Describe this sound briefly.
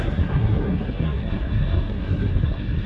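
Wind rushing over a handheld action camera's microphone carried on a moving bicycle: a steady, loud low rumble.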